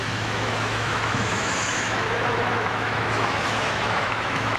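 Ice hockey arena noise during a game: a steady wash of skates on ice and murmur from the stands over a low steady hum, with a brief high hiss about two seconds in.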